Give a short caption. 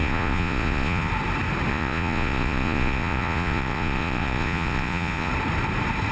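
Jump aircraft's engine and propeller drone heard from inside the cabin, with a steady tone that comes and goes.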